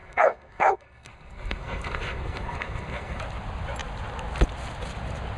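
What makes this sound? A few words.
dog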